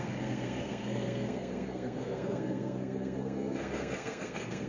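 Road traffic passing close by: car and motorcycle engines running in the adjacent lanes, with a steady low engine drone throughout.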